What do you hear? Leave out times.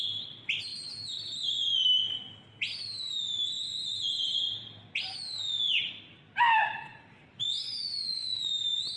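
A person whistling loudly.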